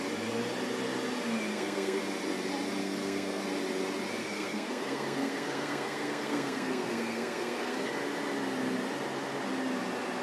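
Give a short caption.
Canister vacuum cleaner running steadily.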